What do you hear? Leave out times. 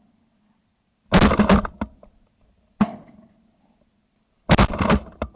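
Shotgun shots.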